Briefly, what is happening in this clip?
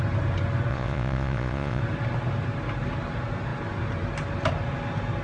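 Steady electrical hum over a low rumble.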